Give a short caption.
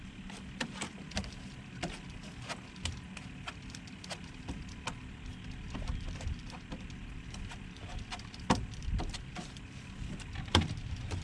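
Knocks and thumps on the deck of a small fiberglass fishing boat as a fish is brought aboard and handled.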